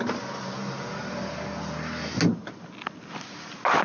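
2014 Honda Ridgeline RTL's power sliding rear window motor running steadily for about two and a half seconds, then stopping with a sharp thump as the pane reaches its stop, followed by a few faint clicks.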